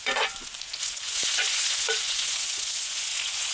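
Sliced fennel sizzling in oil in a cast iron skillet over a campfire, stirred with a metal slotted spoon. A few sharp clicks of the spoon against the pan break through the steady sizzle.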